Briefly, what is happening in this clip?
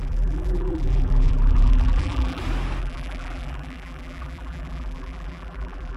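A car driving past on the street.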